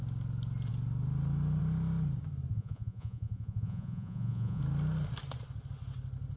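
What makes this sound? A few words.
UTV engine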